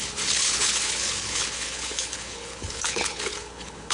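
A large sheet of thin white paper rustling and crinkling as it is spread out and smoothed flat by hand, with a few sharp clicks about three and four seconds in.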